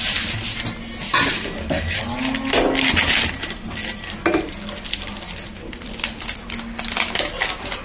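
Steel spoon stirring instant noodles in a steel pot of boiling water on a gas stove, with scattered light clinks and scrapes against the pot.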